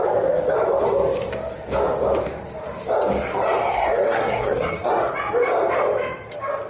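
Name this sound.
dog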